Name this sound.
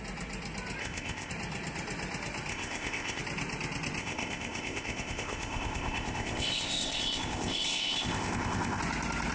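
vehicle engine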